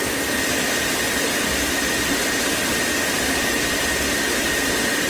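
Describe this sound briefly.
Steady jet engine and airflow noise inside a B-52 bomber's cockpit in flight, with a constant high whine over the hiss.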